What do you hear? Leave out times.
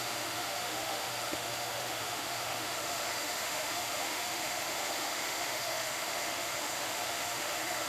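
A blower motor running steadily: an unbroken whir of air noise with a constant hum, never changing in level.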